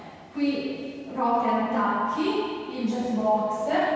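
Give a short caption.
Only speech: a woman talking in Italian, with brief pauses between phrases.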